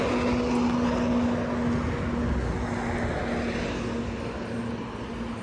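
Truck engine running as it passes close by, a steady hum that is loudest at the start and fades away over the next few seconds.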